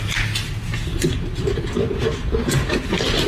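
A scrap of paper being pushed into an empty bottle: faint, scattered crinkles and light clicks of paper against the bottle.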